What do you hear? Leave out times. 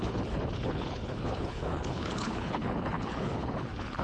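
Wind rushing over the microphone and a mountain bike's tyres rolling over a loose, stony dirt trail at speed, with many small clicks and knocks from stones and the bike's parts.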